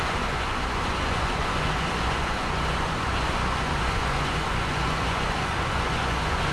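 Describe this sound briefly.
Triumph motorcycle engine running steadily at dual-carriageway cruising speed, with constant wind and tyre noise. For the latter part the bike is inside a road tunnel.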